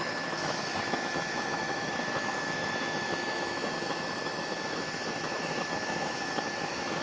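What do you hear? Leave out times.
Steady rush of forced air from the blower feeding a used-oil stove burner, running without a break.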